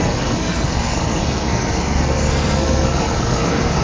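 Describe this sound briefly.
Inside a semi-truck's cab driving at highway speed in heavy rain: a steady diesel engine drone mixed with the hiss of rain and wet tyre spray.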